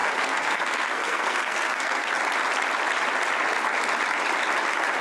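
Applause from a group of people: dense, steady clapping throughout.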